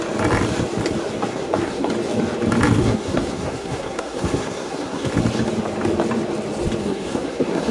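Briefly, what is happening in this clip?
Harley-Davidson Pan America's roller drive chain clicking and rattling steadily over the sprockets as the rear wheel turns, with a terry cloth towel rubbing along the links to wipe off kerosene and dirt.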